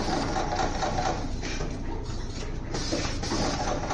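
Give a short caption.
Automatic wire stripping, twisting, tinning and crimping machine running, its mechanisms cycling over and over in a steady repeating mechanical pattern.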